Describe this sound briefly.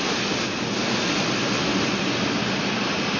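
Automatic car wash working over the car, heard from inside the cabin as a steady, loud rushing noise.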